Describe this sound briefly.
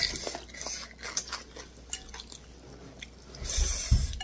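Wet chewing and lip-smacking while eating boat noodle soup, with short slurps of noodles and broth.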